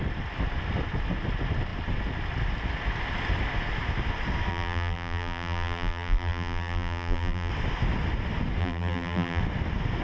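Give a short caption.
Car engine pulling away and accelerating.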